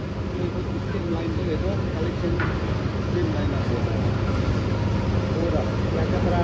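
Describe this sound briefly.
Steady low hum of factory machinery in a timber-processing hall, with people talking underneath.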